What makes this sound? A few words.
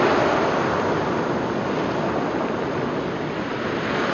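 surf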